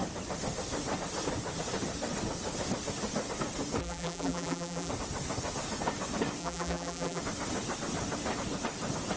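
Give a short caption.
A steam-hauled train running, heard from a carriage window: a steady rushing hiss of wind and wheels on the rails, with faint, quick clicks of the track throughout.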